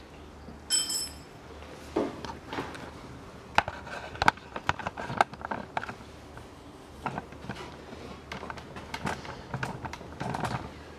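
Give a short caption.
Irregular clicks, knocks and clinks of metal tools and parts being handled under a car.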